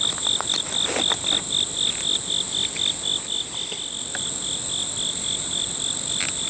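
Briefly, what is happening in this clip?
Insects chirping steadily.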